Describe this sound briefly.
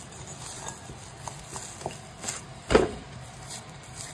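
Hand pressing and patting a soft ball of dough in a glass bowl: a few faint soft knocks.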